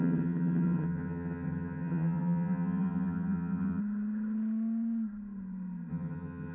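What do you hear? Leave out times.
Motorcycle engine running while riding.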